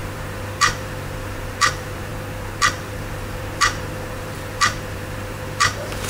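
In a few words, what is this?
clock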